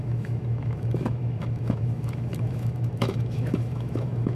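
Scattered light clicks and knocks of plastic DVD and Blu-ray cases being handled and shuffled, about six at uneven intervals, over a steady low hum.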